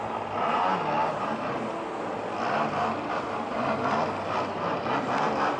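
Engine of an aerobatic model airplane flying low passes and manoeuvring, its pitch rising and falling as the throttle changes and the plane comes and goes.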